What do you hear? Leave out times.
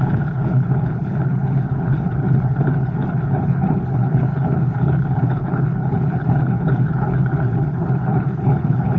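Steady rumbling riding noise of a fat bike in motion, picked up by a camera carried on the bike or rider.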